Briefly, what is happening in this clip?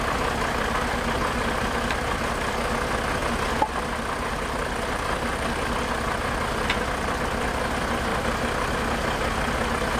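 Heavy diesel truck engine idling steadily.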